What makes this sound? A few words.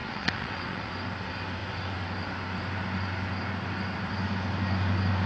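hum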